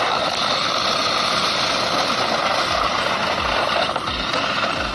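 Small electric motors and gearboxes of toy RC cars whirring steadily as the cars drive over asphalt, with a few sharp clicks.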